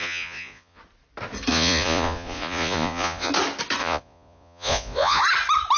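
A loud clattering crash of things breaking and falling, with many sharp knocks over about three seconds. Near the end come several short high-pitched cries that rise and fall.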